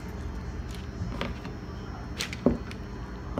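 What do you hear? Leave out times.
Kitchen knife scraping raw turkey wing meat off the bone and tapping on a plastic cutting board: scattered clicks and knocks over a steady low hum.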